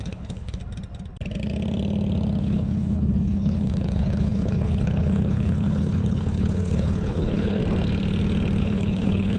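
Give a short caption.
Motorcycle engines idling.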